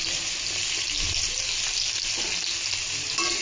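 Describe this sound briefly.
Chopped onions sizzling in hot mustard oil in a metal kadai.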